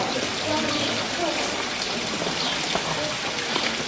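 Tiered stone courtyard fountain splashing steadily into its basin, with people talking in the background.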